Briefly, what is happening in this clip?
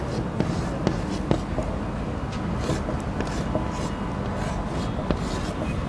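White chalk drawing short strokes on a blackboard: faint scratching with a few light taps as small leaves are sketched along a branch.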